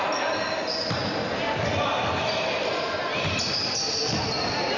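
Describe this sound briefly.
Live sound of a women's basketball game in a gym: a ball bouncing on the hardwood floor, shoes squeaking, and players and spectators calling out, all echoing in the hall.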